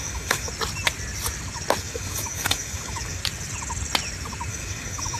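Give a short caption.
Close-up mouth sounds of eating.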